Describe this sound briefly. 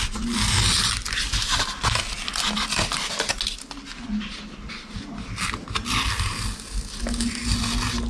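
Strips of 50 mm masking tape being peeled off a wooden panel coated in dry acrylic paint: a dry tearing rasp that comes in several bouts, with small crackles as the tape lifts.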